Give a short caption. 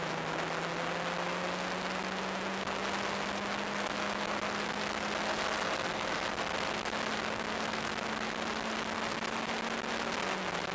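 Turbocharged engine of an open-cockpit track car pulling hard along a straight, its note climbing slowly.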